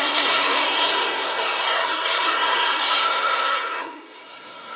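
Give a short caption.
Diesel freight locomotive's multi-note air horn blowing the level-crossing signal.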